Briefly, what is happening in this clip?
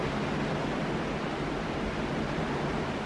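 Strong wind blowing hard, a steady rushing noise heavy in the low end as it buffets the microphone.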